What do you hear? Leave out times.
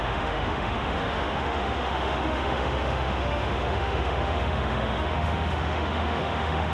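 Steady expressway traffic: tyres and engines of passing cars and trucks.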